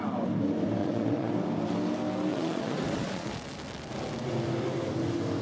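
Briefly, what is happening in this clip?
A pack of Northern SportMod dirt-track race cars running at racing speed, several V8 engines at once, their pitch repeatedly rising and falling as the cars work around the oval.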